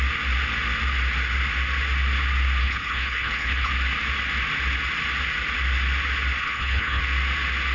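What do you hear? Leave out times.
Cessna 140's engine and propeller running steadily in cruising flight, mixed with a heavy wind rumble on a camera mounted outside the cabin.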